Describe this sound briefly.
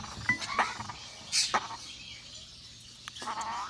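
Young African grey parrot giving a few short cries while it is held, with small clicks and rustles from handling.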